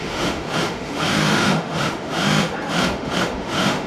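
Precious single-needle industrial sewing machine stitching denim in stop-start runs: a series of short bursts of whirring, with one longer run about a second in.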